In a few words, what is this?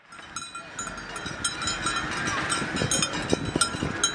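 cowbell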